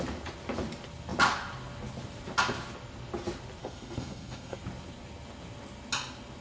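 A few sharp knocks over light clattering: the loudest about a second in, another a second later, and a third near the end.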